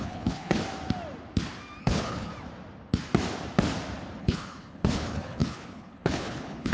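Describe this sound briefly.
Consumer fireworks firing in quick succession.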